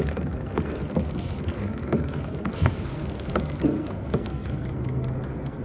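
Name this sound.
robotic toy fish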